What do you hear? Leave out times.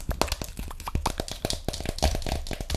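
Mouth sounds made right at a foam-covered microphone.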